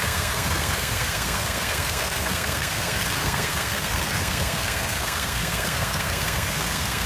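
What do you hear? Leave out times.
Shallow stream of water running and splashing over rocks, a steady rush of flowing water.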